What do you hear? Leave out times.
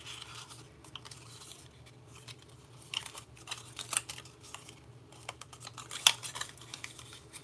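Stiff cardstock being folded and creased by hand: scattered short crackles, rustles and scrapes of paper at an irregular pace, over a steady low hum.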